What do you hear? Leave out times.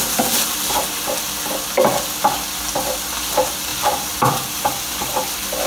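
Ground beef frying in an electric skillet, a steady sizzle, while a utensil stirs it, with irregular taps and scrapes against the pan.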